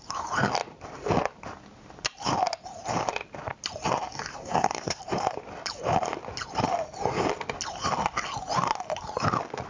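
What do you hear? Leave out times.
Close-miked crunching and chewing of hard mini candies: rapid, irregular sharp cracks and crackles as the candies are bitten and ground between the teeth, going on without a break.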